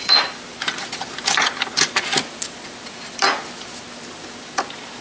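Small tools and parts handled on a hobby workbench covered with a clear plastic sheet: a metal hobby knife and strips of model fence. There is a sharp click about a third of a second in, a run of lighter taps and rustles around two seconds in, and another sharp click about three and a half seconds in.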